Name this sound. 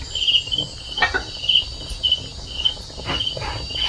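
cricket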